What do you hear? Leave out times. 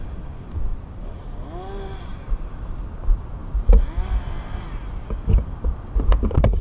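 Climbing gear knocking against a palm trunk a few times, with three short pitched sounds that rise and fall, and wind buffeting the microphone.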